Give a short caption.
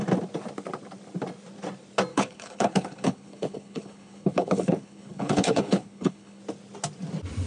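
Boxes being handled, shuffled and pushed onto shelves: irregular bursts of knocks, taps and scraping.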